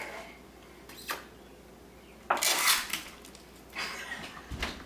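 Spoon scooping yogurt out of a plastic tub: a light knock, then a scrape lasting under a second, and a few small knocks and clinks near the end.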